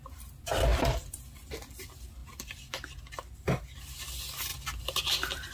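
Paper and card being handled: a short double rustle about half a second in, a couple of small ticks, then a soft rustle of paper sliding near the end as a small paper tag is tucked into a paper pocket in a journal.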